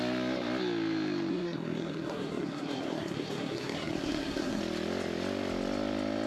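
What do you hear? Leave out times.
Mini dirt bike engine revving up and down as the throttle is worked.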